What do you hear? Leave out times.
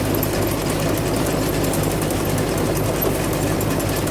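Compact farm tractor's diesel engine running steadily as it pulls an onion digger, along with the clatter of the digger's chain conveyor carrying onions and soil.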